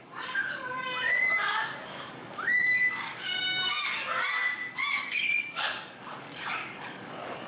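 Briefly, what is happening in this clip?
Parrots calling in a long, busy string of squawks, screeches and chatter, broken by several short whistled notes.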